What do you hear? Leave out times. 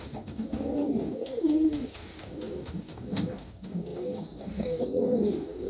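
Buchón rafeño pouter pigeons cooing over and over, each coo a low arched call.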